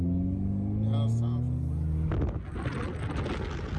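2008 Honda Civic Si's 2.0-litre four-cylinder engine heard from inside the cabin, its revs climbing steadily as the car accelerates. About two seconds in this gives way to a loud rush of wind on the microphone from a moving car with its window open.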